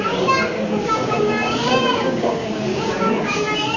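Children's high voices talking and calling out over the murmur of a crowded room.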